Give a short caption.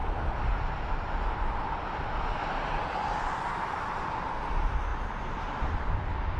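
Amtrak passenger train rolling past and pulling away: a steady rumble of the cars' wheels on the rails with a steady hum over it.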